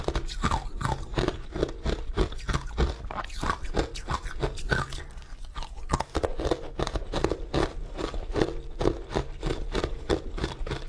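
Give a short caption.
Close-miked crunching and chewing of frozen ice discs coated in matcha powder.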